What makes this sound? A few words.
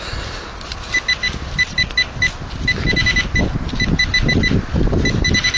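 pinpointer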